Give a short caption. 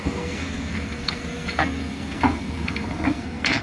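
Tata Hitachi tracked hydraulic excavator running, its diesel engine a steady low drone with a higher whine that comes and goes as the boom and bucket work.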